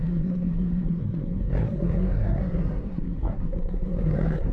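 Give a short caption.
Motorcycle engine running at a steady pace while riding between lanes of traffic, with a low rush of wind on the microphone.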